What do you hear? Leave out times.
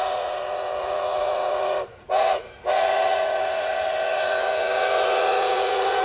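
Multi-note chime steam whistle of ALCO 4-6-2 locomotive No. 148 blowing a long blast.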